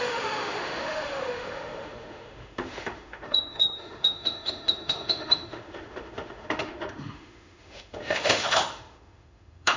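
Table saw coasting down after being switched off, its pitch falling as it fades over about three seconds; then a run of light metallic clicks and knocks, some ringing briefly, as the saw's parts are handled.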